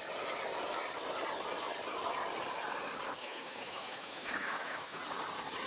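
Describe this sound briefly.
A plasma cutter hisses, with a high wavering whine, as it cuts sheet metal.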